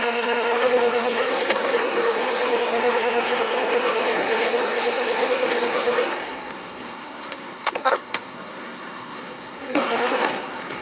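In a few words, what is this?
steam iron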